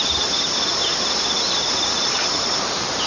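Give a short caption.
Crickets calling faintly in an autumn field.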